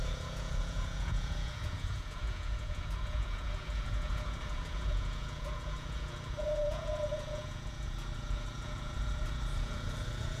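Motorcycle riding at road speed, with heavy wind buffeting on the camera microphone over the running engine of a Honda sport bike. A short, higher tone sounds about two-thirds of the way through.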